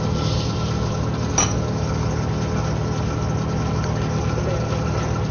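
Cotton candy machine running as its spinning head throws out sugar floss: a steady motor hum with a faint high whine, and one brief click about one and a half seconds in.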